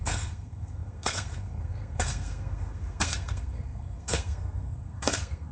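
Long-handled garden hoe chopping into soil in a steady rhythm, about once a second, six strokes in all.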